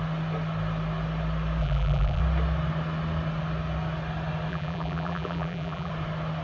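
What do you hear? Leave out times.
JCD 8858 hot air gun's handpiece fan blowing steadily, an airy hiss over a constant low hum, as the station cools down with its temperature reading falling.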